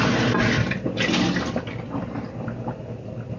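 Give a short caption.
Raw chicken pieces sizzling in a hot frying pan.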